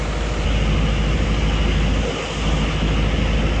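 A boat's engine running steadily, a loud low drone under a rushing noise; the low drone dips briefly about halfway through.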